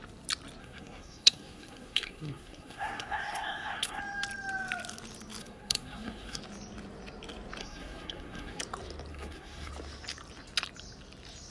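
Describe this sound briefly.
Close-up chewing, crunching and mouth clicks of someone eating raw shrimp and fresh leafy herbs.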